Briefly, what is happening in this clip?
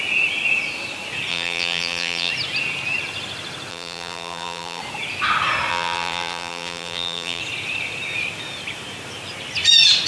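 Wild turkey gobbler gobbling.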